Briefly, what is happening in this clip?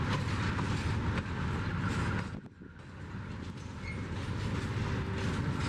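Empty freight wagons rolling past close by: a steady rumble and clatter of steel wheels over the rail joints, with knocks and rattles from the empty cars.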